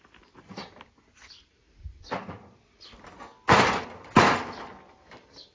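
A short section of rusty steel I-beam shifted and set down on a metal-topped worktable: a few heavy metallic clanks, the two loudest about three and four seconds in, each with a brief ring.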